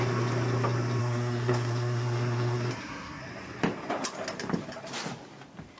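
Electric drive of an early-1950s Logan 10x24 metal lathe running with a steady hum, its gears quiet; the hum stops abruptly about three seconds in. A few sharp clicks and knocks follow.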